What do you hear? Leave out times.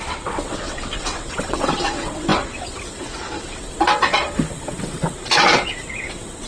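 Wet peeled manioc roots lifted from a basin of water and dropped into a wooden trough: water splashing and dripping.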